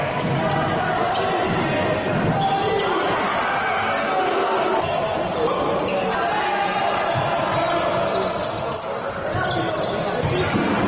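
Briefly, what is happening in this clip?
Live futsal match sound in a sports hall: the ball being kicked and bouncing on the floor in frequent short thuds, with players and spectators calling out throughout.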